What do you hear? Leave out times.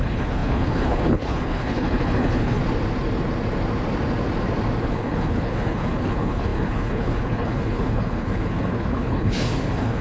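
Steady road and engine noise of a car driving on city streets.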